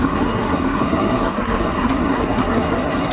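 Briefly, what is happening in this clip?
John Deere tractor engine running steadily and driving a John Deere HX20 rotary mower through its 540 PTO, the mower running smoothly without heavy vibration.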